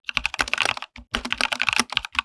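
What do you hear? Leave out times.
Epomaker NT68 mechanical keyboard with Skyloong Chocolate Red linear switches being typed on fast: a dense, continuous stream of keystroke clacks, with a few brief pauses.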